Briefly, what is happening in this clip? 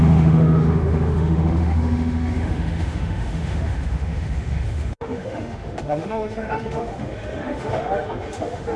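Busy market and street ambience.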